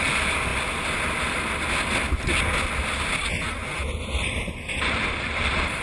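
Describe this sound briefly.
Wind rushing over the camera microphone during a paraglider flight: a steady hiss with low buffeting rumble that swells and eases.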